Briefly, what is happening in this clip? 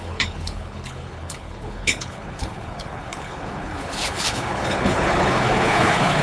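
Motor vehicle traffic going past.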